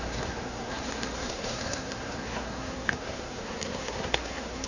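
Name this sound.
plastic glove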